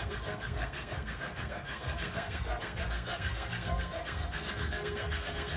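Pastel pencil scratching faintly across Pastelmat paper in quick, even back-and-forth strokes, several a second.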